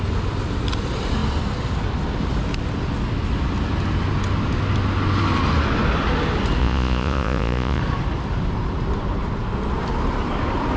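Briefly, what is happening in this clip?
Steady road-traffic noise of cars passing, heard from a moving e-bike, with a constant low rumble and a few vehicles swelling and fading as they go by.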